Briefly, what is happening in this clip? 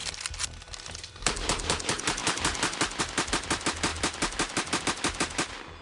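An automatic gun firing: a few scattered shots.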